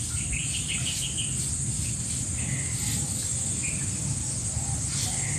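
Steady high-pitched insect drone, with short chirps now and then over a low rumble.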